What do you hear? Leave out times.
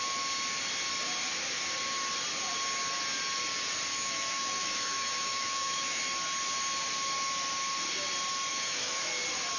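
Double-bladed circular sawmill sawing a spruce log: the spinning saw blades give a steady whine under a loud hiss.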